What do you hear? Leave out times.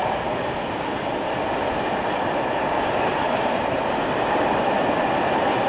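Freight train of tank wagons, hauled by an SNCF BB 26000 "Sybic" electric locomotive, rolling past close by: a loud, steady rumble of steel wheels on the rails.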